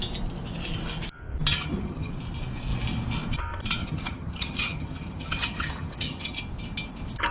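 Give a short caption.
Fingerboard clicking and clacking on a metal rail: the small board's wheels and trucks knock and grind against the metal in quick, irregular strikes over a steady low rumble. The sound drops out briefly a few times.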